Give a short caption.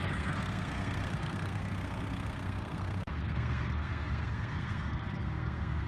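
Steady road-traffic noise from running vehicles, with a low engine hum underneath.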